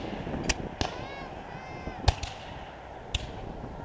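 Scattered black-powder musket shots from reenactors, four separate cracks a second or so apart, each echoing briefly.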